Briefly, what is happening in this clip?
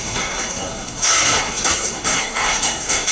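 Dishes and cutlery clinking and clattering, a string of irregular sharp knocks and clinks.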